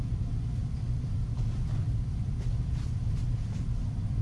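A loud, steady low hum, with a few faint ticks over it.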